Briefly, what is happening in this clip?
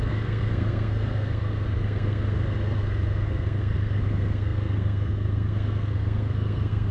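Honda Rebel 500's parallel-twin engine running steadily as the motorcycle rolls slowly downhill, a constant low hum with no changes in pace.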